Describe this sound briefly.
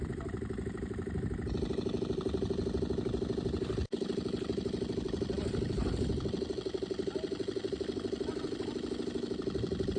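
Small engine of a water pump running steadily at a constant speed, pumping water out of the pond through its green hose.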